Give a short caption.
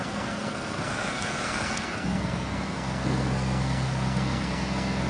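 Heavy lorry diesel engines running steadily as the lorries crawl along hauling fairground ride trailers.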